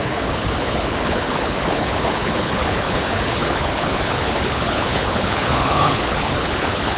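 Mountain stream running high: white water rushing over rocks and pouring off a concrete weir, a loud, steady wash of water.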